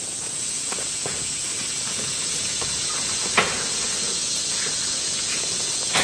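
A steady, high-pitched insect drone from the surrounding woods, broken by a few faint clicks and two short knocks, about three and a half and six seconds in.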